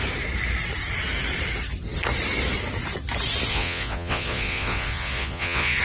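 Hand-pump garden pressure sprayer spraying a fine mist in several bursts with brief breaks between, and a sharp click about two seconds in.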